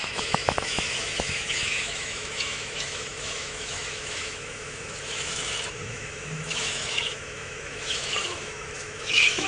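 Milk squirting in streams into a steel bucket as a cow is milked by hand, with a few light clicks about half a second in.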